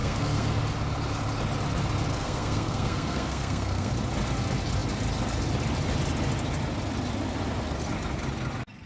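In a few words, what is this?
truck engine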